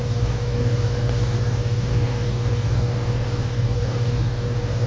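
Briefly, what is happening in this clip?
Steady low hum with a thin, steady higher tone over a faint hiss: room tone in a silent pause.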